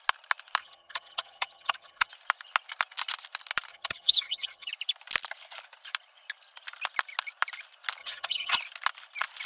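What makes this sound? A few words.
clicks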